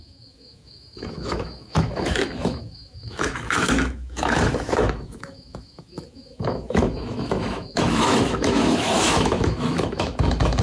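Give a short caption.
Hard plastic toy doctor-set pieces handled against a plastic Hello Kitty carry case: irregular clicks, taps and knocks.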